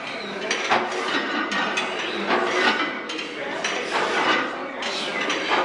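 Iron weight plates clanking and clinking on the sleeves of a loaded plate-loaded leg press sled during repetitions. The sound is a run of repeated metallic knocks and rattles.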